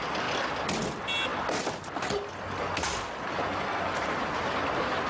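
Road traffic: cars driving past on a highway, with a short high beep a little over a second in and a few sharp knocks.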